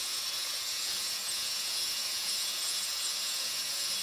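Handheld angle grinder cutting into a precast concrete baluster, a steady grinding whine that holds without a break.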